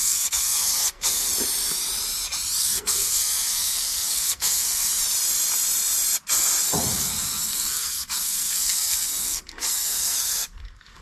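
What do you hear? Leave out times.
Aerosol spray-paint can hissing as paint is sprayed on a freight wagon.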